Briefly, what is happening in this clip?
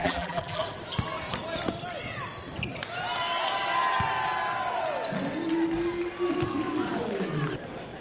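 Live court sound of a basketball game: players and spectators shouting without clear words, over repeated knocks of the ball bouncing on the hardwood floor.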